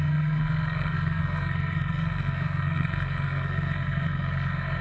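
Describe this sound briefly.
Motorcycle engine running steadily under way at cruising speed.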